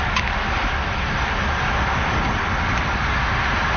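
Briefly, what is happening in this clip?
Steady rush of wind over the camera's microphone, mixed with tyre noise from road bikes riding in a bunch at about 25 mph.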